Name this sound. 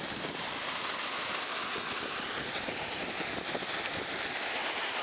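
river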